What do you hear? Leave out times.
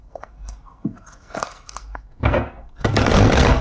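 A deck of tarot cards shuffled by hand.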